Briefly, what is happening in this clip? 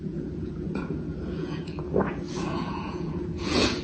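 Mouth and breath sounds of a man finishing a meal eaten with his fingers: faint licking and lip smacks.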